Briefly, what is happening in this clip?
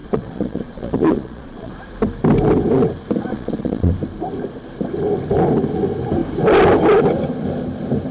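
A sailboat under way in a breeze: wind on the microphone and water along the hull, with irregular knocks and rattles from the crew working lines and winches during a spinnaker hoist.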